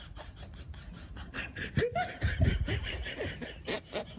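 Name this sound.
laughter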